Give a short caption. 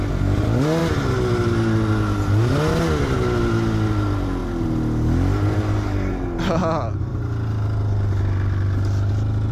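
2004 Polaris RMK 800's two-stroke 800 engine revving up and down again and again as the throttle is worked.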